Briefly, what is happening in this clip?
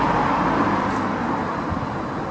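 Distant jet roar of a climbing Boeing 777's twin turbofan engines.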